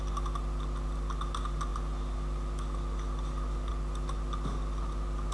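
Computer keyboard keys clicking in a few short runs of typing, faint over a steady background hum.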